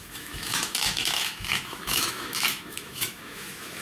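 Knife cutting a fillet off a chum salmon along the backbone on a plastic cutting board: a quick run of short, crisp scraping and crunching strokes starting about a second in and lasting about two and a half seconds.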